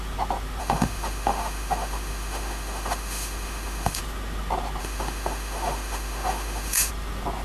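Pen writing on paper: faint short strokes in two clusters, with one sharp tap about six and a half seconds in.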